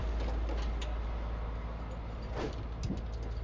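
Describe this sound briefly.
A heavy truck's diesel engine idles steadily with a low rumble.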